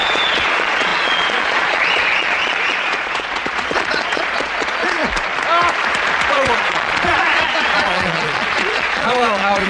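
Studio audience applauding and cheering. Voices shout over the clapping in the second half.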